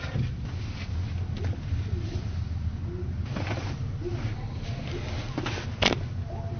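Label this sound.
handling noise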